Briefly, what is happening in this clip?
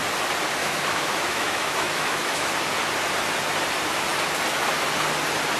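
Rain falling steadily on a wet paved yard and garden foliage, an even hiss.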